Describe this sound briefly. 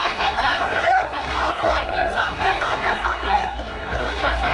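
Chatter of many overlapping voices, with no single clear speaker, over a steady low hum.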